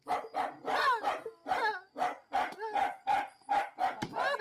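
A dog barking rapidly and repeatedly, about three barks a second, some barks sliding up and down in pitch.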